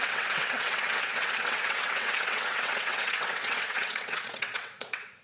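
Audience applauding, a dense even clatter of many hands that fades away near the end.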